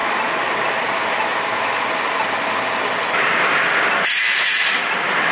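Steady noise of vehicles running on a city street, louder from about three seconds in, with a short hiss a little after four seconds.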